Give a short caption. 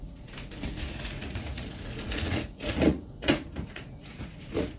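Reflective thermal insulation film being cut and pulled by hand.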